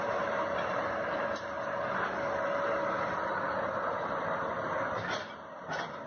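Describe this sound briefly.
Doosan crawler excavator working in a rushing, muddy river: steady noise of its engine and the water.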